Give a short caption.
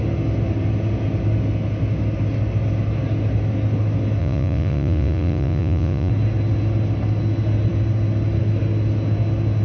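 Cabin noise of a Bombardier CRJ-900 in its climb after takeoff: a steady drone from its two rear-mounted General Electric CF34 turbofans and the rushing air, heard from inside the cabin.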